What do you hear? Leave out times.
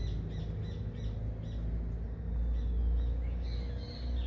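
A car drives past.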